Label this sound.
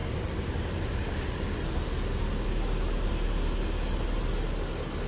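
bus engine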